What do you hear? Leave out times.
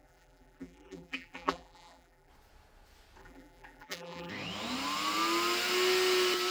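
A few wooden knocks as feather boards are set down on the router table.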